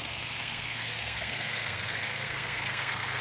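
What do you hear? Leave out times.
Water from a spring-fed irrigation ditch rushing and splashing down a rocky channel: a steady rush that grows gradually louder.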